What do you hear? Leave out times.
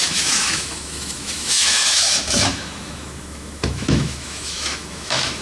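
White cardboard watch box being handled with cotton-gloved hands.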